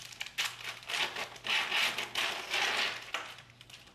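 Paper-and-plastic sterilization pouch being peeled open and the metal spike slid out: crackly rustling and rubbing of the pouch, loudest in the middle.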